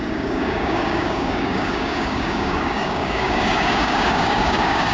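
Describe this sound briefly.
Airbus A320-family jet airliner's engines during its landing roll on the runway.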